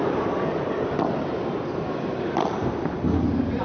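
Padel ball being struck back and forth in a rally: three sharp hits of the ball, a little over a second apart, over a low murmur of arena crowd.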